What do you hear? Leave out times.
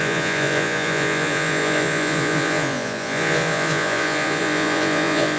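Stick hand blender running in a tall plastic cup, whipping egg yolks as hot butter is blended in to form a béarnaise emulsion.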